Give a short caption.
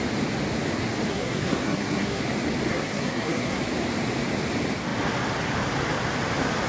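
Steady rush of a mountain waterfall falling about 15 m through rocks.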